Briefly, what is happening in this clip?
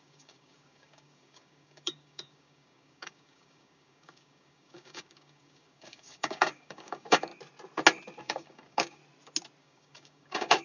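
Hamster-cage handling sounds: scattered light clicks, clinks and rattles of plastic and wire cage parts.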